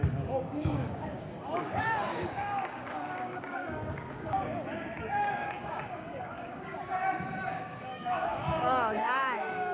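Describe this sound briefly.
Basketball being dribbled on a hardwood gym floor, with sharp repeated bounces echoing in the hall, over the chatter of spectators' voices.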